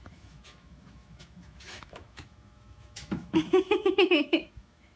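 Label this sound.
cordless drill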